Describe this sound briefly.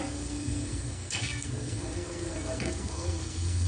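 Oats cookies sizzling in ghee on a hot tawa.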